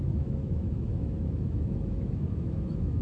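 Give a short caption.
Airbus A319 passenger cabin noise: a loud, steady low rumble of the engines and airflow, with a faint steady hum above it.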